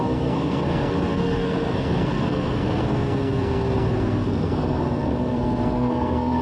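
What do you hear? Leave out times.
Sport motorcycle engine accelerating hard through the gears.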